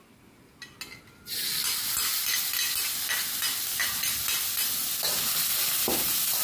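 Blended garlic hitting hot oil in a metal wok: a loud sizzle starts suddenly about a second in and keeps going, with a ladle and spatula scraping and tapping against the bowl and wok as it is stirred.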